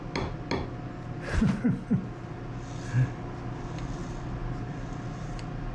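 Sharp metal clicks and knocks from a lathe chuck being handled and turned by hand against a dial indicator. The loudest is a short cluster of knocks about one and a half seconds in, and a single thump follows a second later. A steady low hum runs underneath.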